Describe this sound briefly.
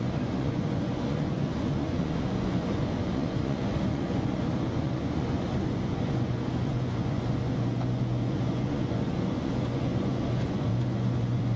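Steady low cabin drone inside a Boeing 767-300 on approach, heard at a window seat beside the wing engine: jet engine and airflow noise.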